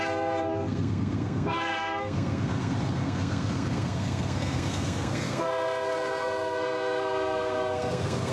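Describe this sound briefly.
Freight locomotive air horn sounding the grade-crossing signal: two long blasts, a short one and a final long one.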